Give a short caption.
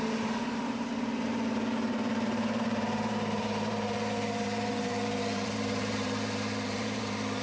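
Tatra 813 8x8 trial truck's diesel engine working under load as it crawls over steep off-road terrain.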